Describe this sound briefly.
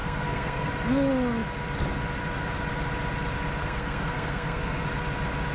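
Heavy-duty tow truck's engine idling steadily, with a constant hum.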